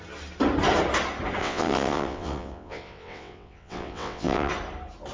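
Steel engine hoist, loaded with a pickup bed, rolling on its casters across a concrete floor. It is pushed in several spurts, each setting in abruptly and then fading, with a lull in the middle.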